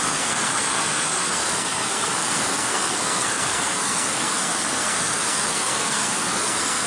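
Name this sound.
river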